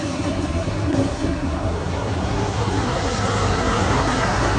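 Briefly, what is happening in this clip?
Heavy diesel earthmoving machinery running steadily with a low drone.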